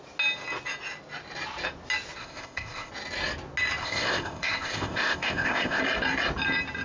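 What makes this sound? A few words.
file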